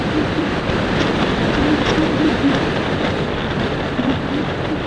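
Wind rushing over the microphone of a moving scooter, with the scooter's engine running underneath at a wavering pitch.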